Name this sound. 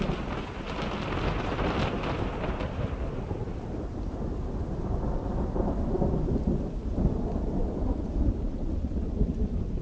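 thunder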